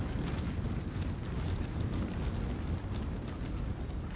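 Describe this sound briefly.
Strong wind buffeting the camera microphone: a loud, rough low rumble with scattered crackles.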